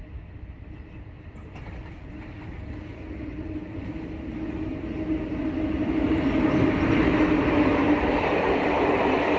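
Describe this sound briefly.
Locomotive-hauled passenger train approaching along the platform, running past at speed and pulling away.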